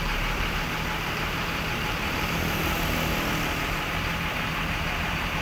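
Road traffic going by, with a steady low engine hum underneath.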